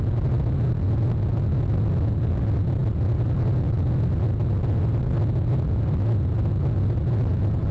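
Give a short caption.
Steady, loud low rumble of wind and rain on an outdoor nest-camera microphone, unchanging throughout.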